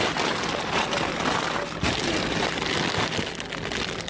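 Clear plastic bags on packaged squishy toys crinkling as they are rummaged through and handled, a steady crackle with many short sharp clicks.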